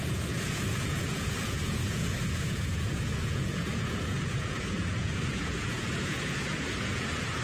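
New Shepard booster's BE-3 rocket engine firing through the final slow descent before landing: a steady, deep rumble.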